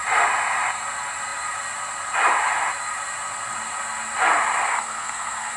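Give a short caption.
DCC sound decoder playing Bulleid Merchant Navy steam locomotive exhaust through a 00 gauge model's small speaker.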